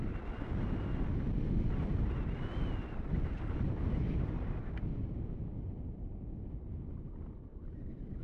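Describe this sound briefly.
Airflow buffeting the microphone of a selfie-stick camera on a paraglider in flight.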